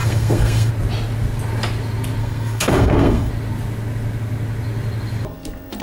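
A door banging shut once, about three seconds in, over a steady low room hum that stops about five and a half seconds in.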